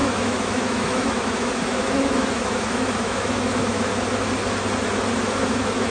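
Swarm of honeybees buzzing in a steady, even hum.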